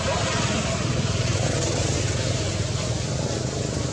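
A steady low rumble under an even hiss, like a motor vehicle running nearby, with faint voices in the background.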